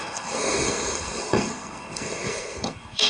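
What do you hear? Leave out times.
A few sharp clicks and taps from a glass perfume bottle being handled.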